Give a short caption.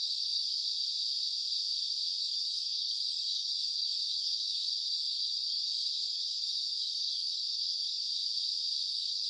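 A dense chorus of autumn night insects calling together, a steady, unbroken high-pitched ringing with no pauses.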